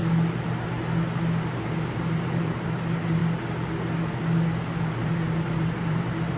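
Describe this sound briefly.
Steady drone of cleanroom air handling: an even rush of air under a low hum held at two or three steady pitches.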